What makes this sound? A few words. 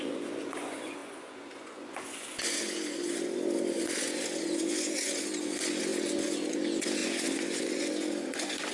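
small engine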